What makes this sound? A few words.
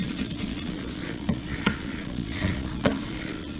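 crayon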